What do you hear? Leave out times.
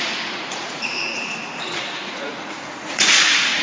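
Volleyball impacts echoing in a large gym hall.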